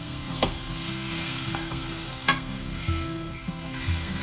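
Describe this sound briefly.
Pork heart sizzling in hot oil in a frying pan.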